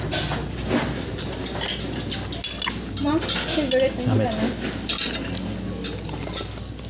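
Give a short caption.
Spoons and forks clinking and scraping on plates and bowls as several people eat at a table: many short, irregular clinks.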